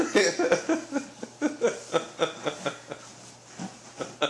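Laughter: a quick run of short chuckles with brief gaps, trailing off after about three seconds, with a few more near the end.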